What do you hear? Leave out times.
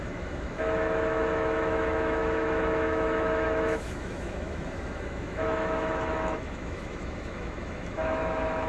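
Sounder commuter train's horn sounding for a grade crossing: a series of long chord blasts with two short ones among them, in the long-long-short-long crossing pattern, heard over a steady low rumble.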